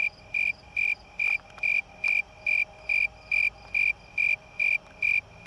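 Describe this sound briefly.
Snowy tree cricket singing close by.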